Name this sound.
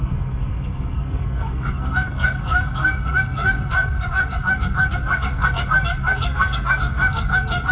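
goose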